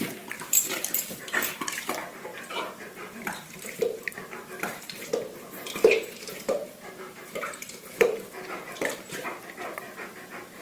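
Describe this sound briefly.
Dog gulping and licking its lips over and over.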